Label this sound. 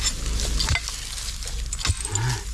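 spade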